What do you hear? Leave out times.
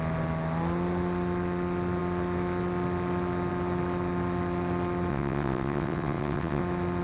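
Electric motor and propeller of a radio-controlled flying wing, heard from a camera mounted on the plane.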